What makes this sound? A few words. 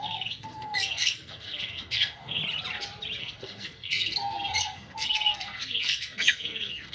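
lovebird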